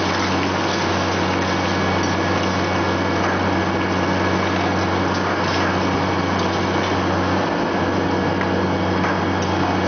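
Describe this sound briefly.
Demolition excavator's diesel engine and hydraulics running steadily, a constant low drone that shifts slightly a few times, while its concrete crusher jaws work the building's edge, with a few sharp cracks.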